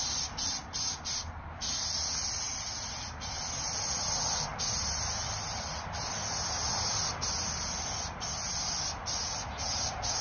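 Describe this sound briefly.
Rust-Oleum aerosol spray can hissing as paint is sprayed in long, overlapping passes.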